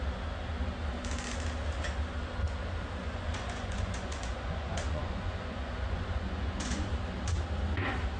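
Scattered light clicks and taps, most of them between about one and five seconds in, with a sharper knock near the end, over a steady low hum.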